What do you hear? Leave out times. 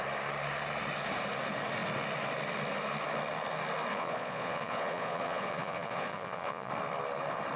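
de Havilland Canada DHC-6 Twin Otter's twin turboprop engines and propellers running loud.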